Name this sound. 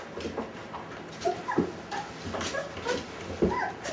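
puppy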